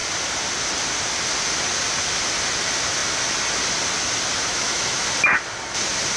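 Steady hiss of Boeing 787 flight-deck background noise, air-conditioning airflow with engines running on the ground, with one short sharp click about five seconds in.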